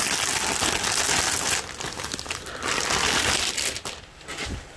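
Thin clear plastic bag crinkling and rustling as it is torn open and a folded T-shirt is pulled out of it, in two bursts of crackle that die away about four seconds in.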